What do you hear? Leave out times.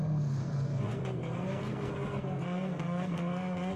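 Nissan S13 drift cars' engines revving up and down repeatedly as they drift, with tyres squealing and skidding.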